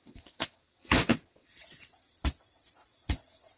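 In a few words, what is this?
footsteps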